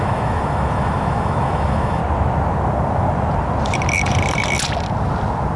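Steady background hiss. About three and a half seconds in, a short flurry of rustling and a few sharp clicks comes from the fishing line being handled by hand at the ice hole.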